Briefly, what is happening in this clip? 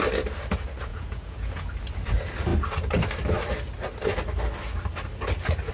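Handling noise from a dual-socket ASRock server motherboard being shifted about on anti-static foam: scattered light clicks and rustling.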